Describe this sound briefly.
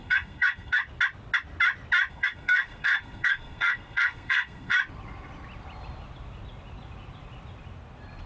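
Turkey yelping.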